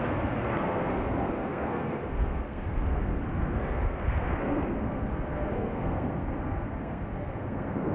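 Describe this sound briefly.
Airbus A350 jetliner's two Rolls-Royce Trent XWB turbofans at takeoff thrust: a steady, loud jet roar through the takeoff roll, lift-off and initial climb.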